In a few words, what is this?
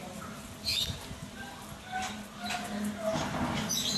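animal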